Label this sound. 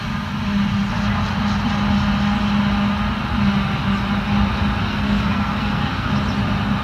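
forage harvester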